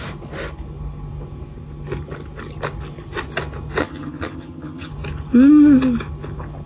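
Close-up eating of glass noodles: two short slurps at the start, then chewing with small wet clicks. About five and a half seconds in comes a short hummed 'mmm' of enjoyment, the loudest sound.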